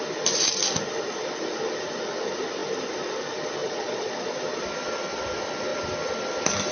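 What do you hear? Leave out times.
Metalworking on steel rod.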